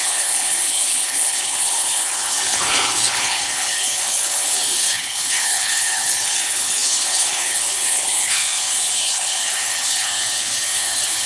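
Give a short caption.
Sliding table saw running steadily while a wooden shelf board is fed along on its sliding carriage.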